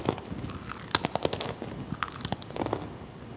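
A priest chewing the dry communion host: a faint run of small crunches and crackles over about three seconds.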